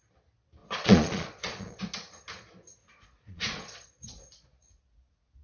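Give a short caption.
A dog scrambling down from a window ledge onto things piled below.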